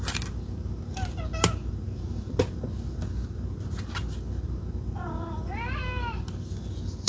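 A house cat meowing twice: a short meow about a second in and a longer one about five seconds in. A few sharp taps of tarot cards laid down on the table come in between.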